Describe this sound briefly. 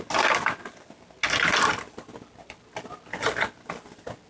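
Paper pages of a handmade journal being turned and handled.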